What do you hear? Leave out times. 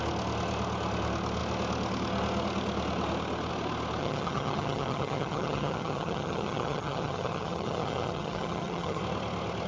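Massey Ferguson tractor's Perkins diesel engine being started.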